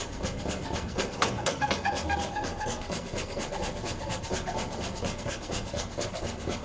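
Wood fire crackling steadily just after being stoked: many quick small crackles, with two sharper pops about one and a half seconds in.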